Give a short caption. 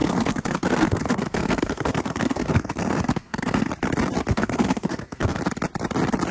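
Aerial fireworks display.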